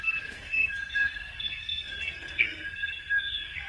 Kennedys Bush, Christchurch, New Zealand - Dawn chorus at Sign of the Bellbird
MKH 34/40 m-s